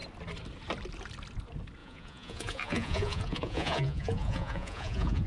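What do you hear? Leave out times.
Knocks, clicks and rattles of fishing gear being handled aboard a plastic kayak.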